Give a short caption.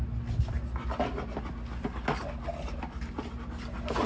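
A dog panting, eager and waiting for her food bowl.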